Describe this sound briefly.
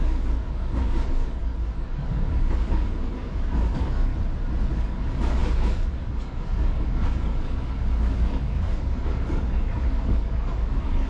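Light rail car heard from inside while moving: a steady low rumble of wheels on rails, with a faint steady whine.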